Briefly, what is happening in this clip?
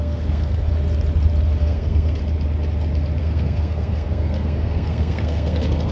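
Steady low engine rumble with the general noise of an outdoor harbour car park.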